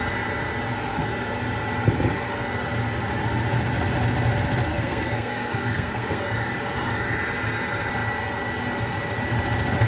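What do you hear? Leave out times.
Electric hand mixer running steadily at speed, its beaters whipping egg whites and sugar into a firm meringue in a glass bowl, with scattered sharp clicks.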